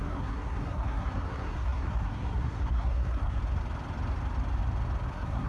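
Wind buffeting a phone's microphone: a loud, fluttering low rumble over a steady background hiss.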